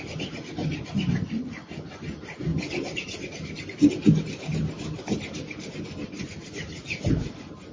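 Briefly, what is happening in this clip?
Fingertips rubbing dried masking fluid off watercolor paper: a faint, irregular rubbing and scratching.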